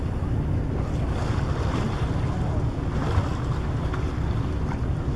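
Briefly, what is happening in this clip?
Ferry crossing: a boat engine's steady low rumble, with wind buffeting the microphone and the rush of water.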